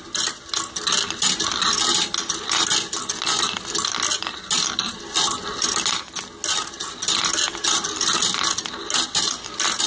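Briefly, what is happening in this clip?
Steel ball bearings rolling and clattering along the brass-rod tracks of a wooden marble machine: a dense, continuous run of metallic clicks and clinks as the balls drop, hit rails and knock together.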